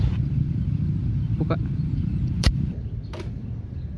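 Low rumbling background noise, a single sharp click a little past halfway, then the background turns quieter.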